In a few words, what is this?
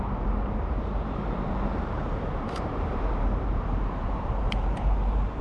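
traffic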